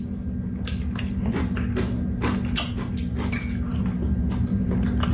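Eating sounds: chewing and mouth noises while eating tteokbokki, with a metal spoon and chopsticks clicking against the dishes in many short, irregular clicks.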